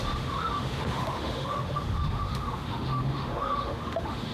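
Birds chirping steadily in the background, a run of short repeated notes, with a few light clicks about a second in and again near the end.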